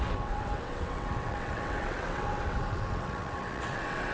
Granvilliers, France - Eoliennes
Wind Machine in the Fields
Binaural recording with Zoom H6
20 August 2015, 15:38